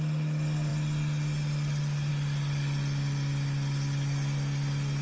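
Small pickup truck's engine held at steady high revs, one unchanging pitch with a slight sag near the end.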